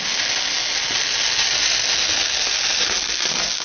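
Dried gold peel-off face mask film being pulled away from the skin: a steady fine crackling, with a few sharper snaps about three seconds in.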